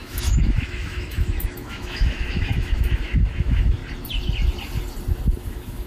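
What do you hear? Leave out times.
Hot tub circulation pump starting back up after the salt cell cartridge change: a steady motor hum with irregular low gurgling surges of water.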